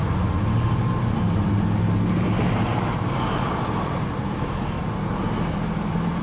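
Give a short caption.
Low, steady engine rumble that fades slowly.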